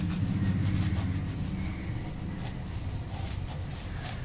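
Knife cutting through a crisp toasted sandwich on a plate, with faint crunching and then a few light clicks in the second half. A steady low hum runs underneath.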